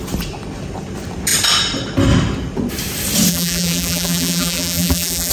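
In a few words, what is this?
water tap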